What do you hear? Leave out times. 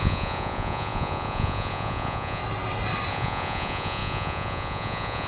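Electric motor and propeller of a small foam RC aerobatic airplane whining in flight, the high whine bending in pitch now and then as the throttle changes. A low rumble runs underneath.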